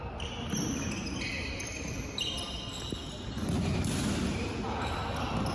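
Football match on the pitch: players shouting and calling to each other, with louder bursts of shouting about three and a half and five and a half seconds in, and the thud of the ball being kicked.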